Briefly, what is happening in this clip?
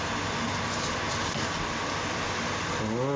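Kitchen knife cutting an onion on a wooden chopping board, with a few sharp knocks and clinks, over a steady background hiss.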